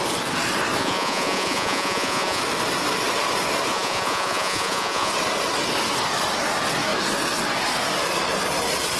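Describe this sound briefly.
Oxy-acetylene torch flame, turned up high, hissing steadily as it heats a cast iron part toward red for bronze brazing.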